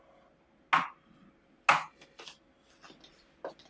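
Footsteps of shoes on a hard floor, about one sharp step a second, then several fainter, quicker clicks near the end.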